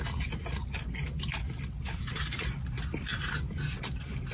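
A person biting into and chewing a mouthful of food close to the microphone, with scattered small mouth clicks over a low steady hum.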